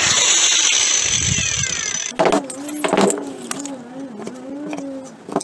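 Homemade cut-off machine, an abrasive disc driven by a washing-machine motor, grinding through metal clamped in a vise, stopping abruptly about two seconds in. Then two sharp knocks, a faint wavering hum and a softer knock near the end.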